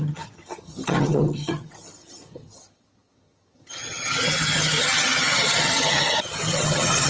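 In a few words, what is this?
cordless drill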